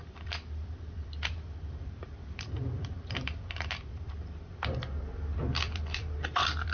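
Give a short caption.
Scattered small clicks and crackles as a clear plastic tube of plum candies is turned in the hands and opened.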